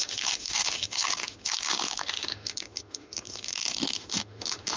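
Foil trading-card pack wrapper crinkling and crackling as it is torn open and the cards pulled out, in quick irregular bursts that stop near the end.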